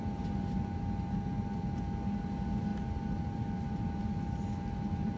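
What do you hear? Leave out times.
Airbus A320 cabin noise on approach: a steady low roar of the engines and rushing air, with a steady hum held above it.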